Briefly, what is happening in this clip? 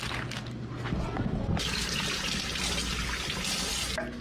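Kitchen faucet running onto a fish being rinsed in a stainless steel sink.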